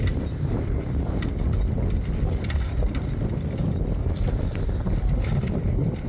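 Uneven low rumble of wind on the microphone, with scattered light clicks and clinks from a pair of draft horses pulling a walking plough through stubble.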